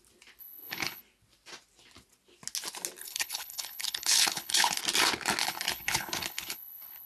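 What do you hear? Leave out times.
Foil trading-card packet torn open and crinkled by hand.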